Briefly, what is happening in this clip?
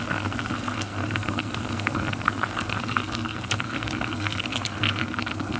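Knife slicing a star fruit over a pot of water.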